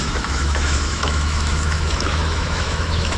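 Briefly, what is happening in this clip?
Steady low rumble of wind buffeting the microphone.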